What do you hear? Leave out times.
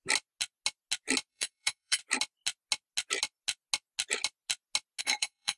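Steady clock-like ticking.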